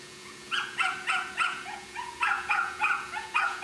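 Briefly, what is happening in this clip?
Boston Terrier yapping in quick runs of short, high-pitched barks and yips.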